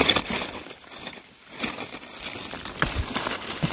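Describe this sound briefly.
Dry leaf litter and soil rustling and crinkling as a hand digs around and pulls up the base of a large parasol mushroom's stem, in uneven swells with a few small crackles.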